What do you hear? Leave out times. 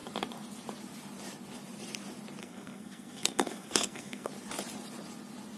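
Scattered light clicks and soft rustles of hands crocheting with a steel hook and thread, the paper pattern crinkling as the hands move over it, over a low steady hum.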